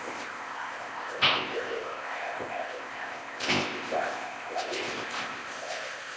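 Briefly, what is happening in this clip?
Ice hockey practice in an echoing rink: skates scraping the ice, sticks and pucks clacking, and voices calling out.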